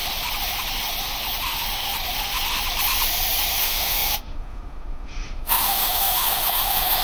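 A steady hiss like a spray, over a low hum, breaking off for about a second around four seconds in.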